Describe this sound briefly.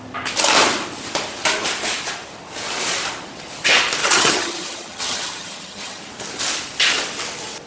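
Plastic masking sheet and tape crinkling and rustling in irregular bursts as they are peeled and crumpled off a bed side panel.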